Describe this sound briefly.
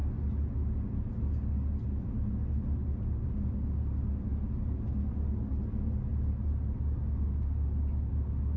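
V/Line passenger train running steadily, heard from inside the carriage: a constant low rumble with a steady hum.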